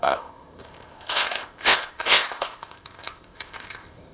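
Ice cubes being cracked loose from a plastic ice cube tray: a sharp crack at the start, then a loud crackling stretch in several surges, followed by a few smaller clicks.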